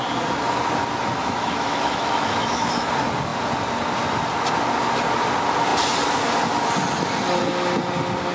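Electric locomotive standing at a station platform, its equipment humming with a steady tone over a continuous rushing background; a second, lower pair of steady tones joins near the end, and there is a single sharp click partway through.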